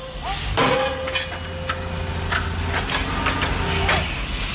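Hydraulic forging hammer striking a red-hot S45C steel coupling blank in its die: one heavy blow about half a second in, then a few lighter knocks over a steady machine hum.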